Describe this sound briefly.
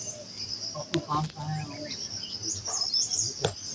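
Small birds chirping in repeated short bursts over a steady high-pitched drone of insects, with a few sharp clicks.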